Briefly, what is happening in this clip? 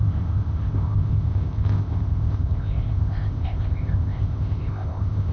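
Cab interior of a 2006 IC CE300 school bus under way: its International DT466E diesel engine runs with a steady low drone over road noise.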